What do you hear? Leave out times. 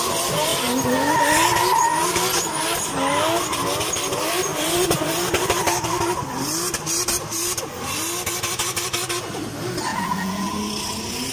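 Drift cars' engines revving hard at high rpm while their rear tyres spin and screech in the slide.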